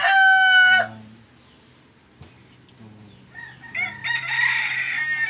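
A rooster crowing. One crow ends on a long held note about a second in, and a second crow starts about three and a half seconds in and runs past the end.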